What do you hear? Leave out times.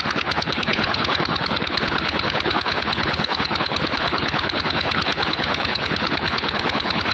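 Tubewell pump engine running with a rapid, steady chugging beat, and a full stream of water gushing out of the pump's outlet pipe onto the ground.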